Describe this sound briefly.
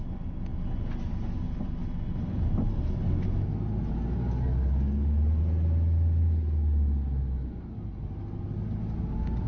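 Inside a moving Volvo B5LH hybrid double-decker bus: steady running and road rumble.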